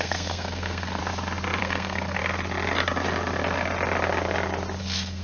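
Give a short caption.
Zipper of a fabric Estée Lauder Lilly Pulitzer makeup bag being drawn slowly open along the bag, a soft continuous rasp.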